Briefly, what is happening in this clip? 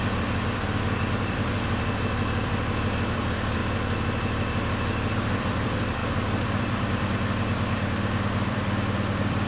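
AGCO 1616H lawn tractor engine running steadily just after starting, the starter working again with its new drive gear.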